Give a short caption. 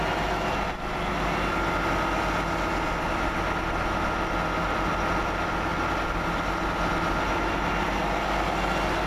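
Heavy tow truck's diesel engine running steadily.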